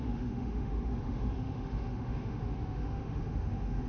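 Steady engine and tyre noise of a moving car heard from inside its cabin: an even low rumble with a faint steady hum.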